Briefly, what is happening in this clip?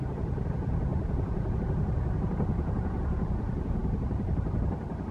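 Distant jet engine rumble from a climbing Boeing 777-300 on departure: a low, steady roar that grows louder.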